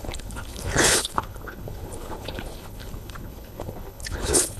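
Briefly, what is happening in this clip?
A person biting and chewing soft, fatty braised pork close to the microphone, with irregular sharp smacks, a few of them louder than the rest.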